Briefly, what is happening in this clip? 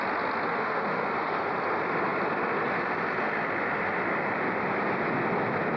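First-generation diesel multiple units running through a covered station, their engines working and putting out exhaust smoke. A steady noise without clear beats or changes.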